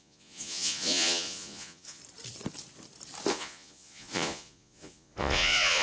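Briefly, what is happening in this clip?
Horror-film soundtrack: soft rustling and a few separate taps.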